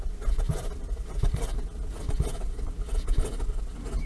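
Sheaffer Taranis fountain pen nib running quickly over notebook paper, writing a signature again and again in loops: a faint, irregular patter of pen strokes.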